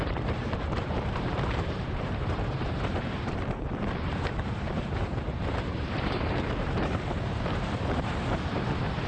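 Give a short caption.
Steady wind rushing over an action camera's microphone at road-cycling speed of about 30 mph, a constant noise heaviest in the low end.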